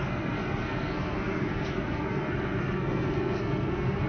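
Steady road and engine noise heard inside the cabin of a moving car, a low, even rumble.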